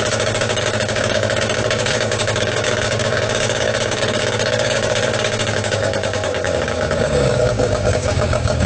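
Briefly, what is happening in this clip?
Outboard motor running out of the water on garden-hose flushing water, its propeller spinning in a guard ring and its exhaust spraying water from the hub.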